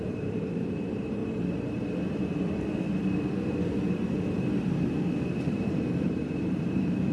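Steady machine drone with a constant thin high tone above it, unchanging throughout.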